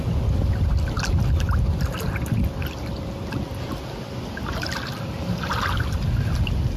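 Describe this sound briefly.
Swimming-pool water lapping and splashing gently around an inflatable baby float, with scattered small splashes over a low rumble.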